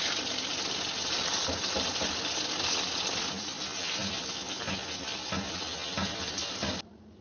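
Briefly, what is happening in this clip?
Koi fish curry bubbling and sizzling as it simmers in a pan, a steady hiss with a few abrupt cuts.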